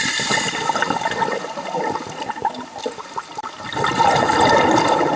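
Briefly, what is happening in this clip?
Scuba diver breathing through a regulator underwater.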